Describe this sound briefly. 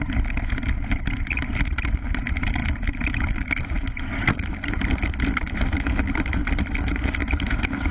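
Small motor of a Redcat Racing RC stadium truck running steadily, heard from a camera mounted on the truck, with many short knocks and rattles as it drives over rough ground.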